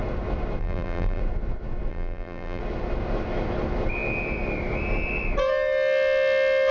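Victorian Railways T class diesel locomotive rumbling at a standstill, then sounding its horn, a loud steady multi-note blast of about a second and a half, near the end. A thin high whistle sounds briefly just before the horn.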